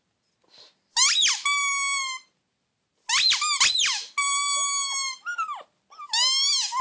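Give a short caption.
A pug howling.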